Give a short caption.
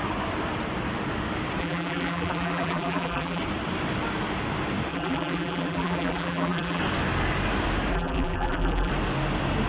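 Sany SY215C crawler excavator's diesel engine running under hydraulic load while the machine drives down off a lowbed trailer.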